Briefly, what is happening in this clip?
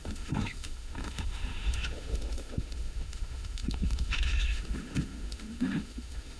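Underwater sound through a camera's waterproof housing: a steady low rumble of moving water with scattered small clicks and knocks.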